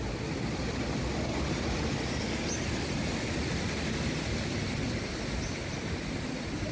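Steady outdoor background noise, a low rumble with a hiss over it, with no distinct event standing out; it cuts off suddenly near the end.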